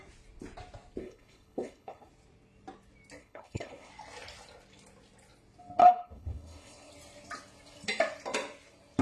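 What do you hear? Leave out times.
Pots and dishes clattering at a kitchen sink.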